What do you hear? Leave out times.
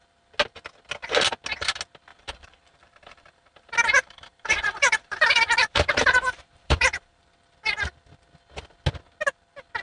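Handling noise from fitting a camera mount onto the scope of a Ruger 10/22 rifle: clicks, rattles and rustles in three spells.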